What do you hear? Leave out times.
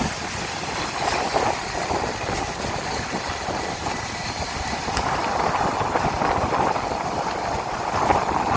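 A truck driving along a street, heard from inside: steady engine and road noise with wind rushing past the microphone.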